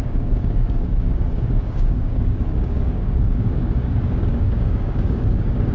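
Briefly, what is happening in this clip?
Steady low rumble of road and engine noise heard inside a Suzuki Hustler kei car while it drives along.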